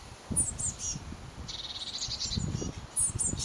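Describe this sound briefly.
Blue tits calling: repeated high chirps and short rapid trills. Gusts of wind buffet the microphone a few times.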